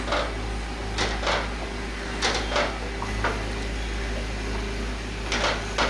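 Wooden spatula knocking and scraping against a pan while stirring semolina into boiling water for rava kesari: about a dozen light knocks, some in pairs, over a steady low hum.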